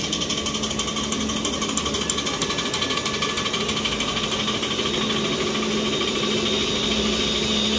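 Miniature park railway train approaching and passing: a rapid, even mechanical rattle over a steady hum, growing a little louder in the second half.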